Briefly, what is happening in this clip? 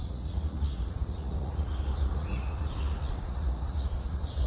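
Garden ambience.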